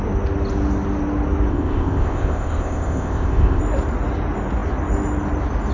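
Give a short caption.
Outdoor background noise: a steady low rumble with a humming drone that comes and goes, and a faint, thin high whine in short stretches.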